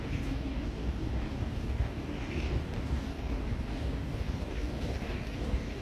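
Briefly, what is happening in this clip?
Wind rumbling on the microphone over a steady hiss of rain, with no clear single event standing out.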